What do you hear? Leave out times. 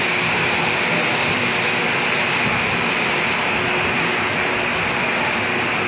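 Steady din of a tractor assembly plant's shop floor: machinery hum and hiss.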